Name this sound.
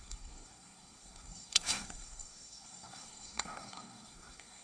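clicks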